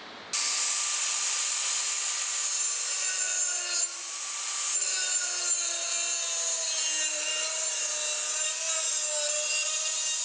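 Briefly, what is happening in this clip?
Angle grinder with a thin cut-off disc cutting through a steel circular saw blade.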